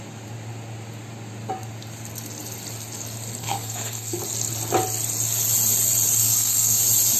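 Butter sizzling as it melts on a hot tawa (flat griddle). The hiss builds from a couple of seconds in, with a few light taps along the way, and cuts off suddenly near the end.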